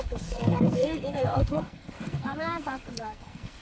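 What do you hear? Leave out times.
Children talking in short, high-pitched bursts.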